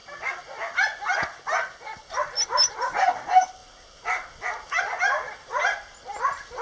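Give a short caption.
Puppies calling: many short, high-pitched yelps in quick runs.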